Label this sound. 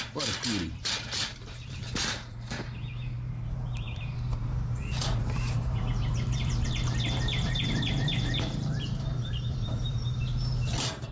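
cage trap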